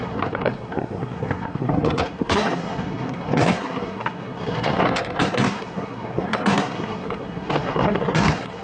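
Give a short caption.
Daytime aerial fireworks.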